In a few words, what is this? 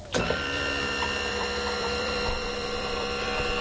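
tilt trim motor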